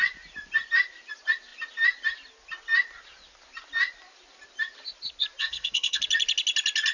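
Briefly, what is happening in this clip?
Helmeted guineafowl calling.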